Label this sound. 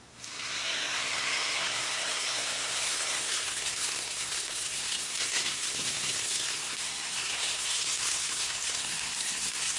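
frying batter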